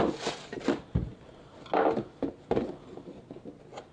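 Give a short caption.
Handling noise as a pair of sneakers and a cardboard shoebox with tissue paper are moved about on a wooden table: a series of short knocks and rustles.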